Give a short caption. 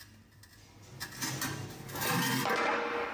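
A bent alloy wheel rim being handled on a concrete floor: a few light knocks.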